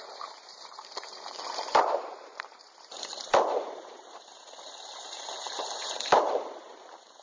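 Three 9mm pistol shots, spaced about one and a half to three seconds apart, each followed by a short echo.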